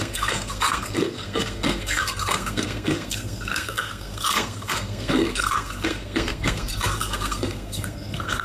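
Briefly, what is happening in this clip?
Hard ice being bitten and chewed, a dense, irregular run of sharp crunches and cracks, with ice chunks knocking against each other in a plastic basin.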